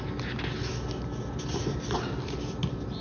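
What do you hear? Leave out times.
Pages of a hardcover book being turned by hand: paper rustling and flicking, with a few light clicks.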